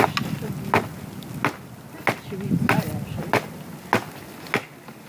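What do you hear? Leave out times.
Chopping at tree bark.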